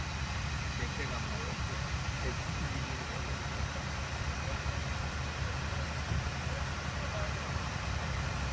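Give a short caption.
An engine idling, a steady low hum that holds one pitch.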